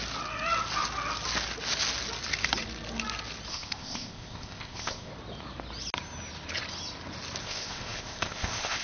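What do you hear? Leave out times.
Domestic chickens clucking, with a rooster crowing.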